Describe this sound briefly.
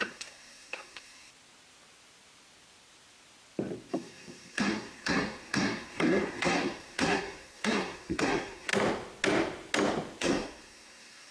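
Hammer driving nails into wooden trim boards. Scattered light knocks and taps come first.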